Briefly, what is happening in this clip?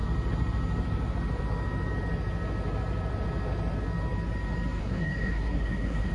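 Helicopter running: a steady, loud rotor and engine noise with a fast low pulsing and a few faint steady whining tones above it.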